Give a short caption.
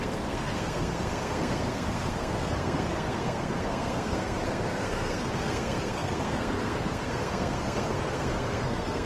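Rushing water of a fast mountain stream: a steady hiss of flowing water.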